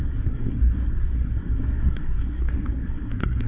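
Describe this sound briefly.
Steady low rumble of a jet airliner's cabin in flight on approach to landing: engine and airflow noise heard from a window seat.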